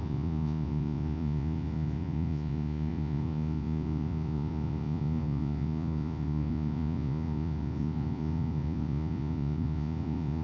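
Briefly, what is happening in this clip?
Steady low cabin drone inside a Boeing 777-300ER airliner in flight, heard at a window seat over the wing. It is an even rumble of engines and airflow with no change in pitch or level.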